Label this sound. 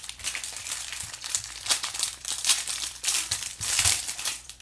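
foil wrapper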